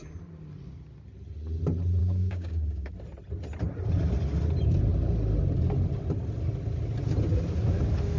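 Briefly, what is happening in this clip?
Suzuki Jimny off-road 4x4 engine running under load, heard from inside the cab.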